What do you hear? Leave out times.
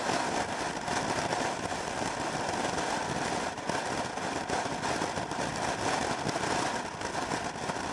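Motor scooter riding at highway speed: steady wind rush on the microphone mixed with the drone of the engine, with no gear changes or big changes in speed.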